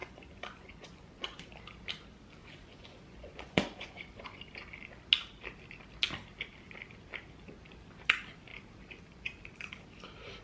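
Close-miked chewing of a mouthful of pizza, with wet lip smacks and several louder sharp smacks.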